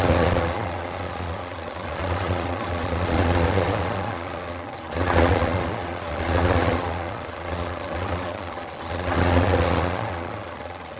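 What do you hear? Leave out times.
Star 200 truck's six-cylinder diesel engine running cold after a frosty-morning start.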